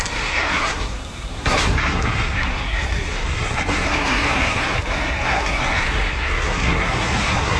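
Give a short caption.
Mountain bike riding fast down a dirt singletrack: tyres rolling and crunching over loose dirt and gravel while wind buffets the microphone, a dense steady rumble broken by a few brief lulls.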